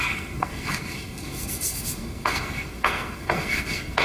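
Chalk writing on a blackboard: a series of sharp taps and short scrapes as the chalk strikes and drags across the board, with a quieter gap of about a second and a half in the middle.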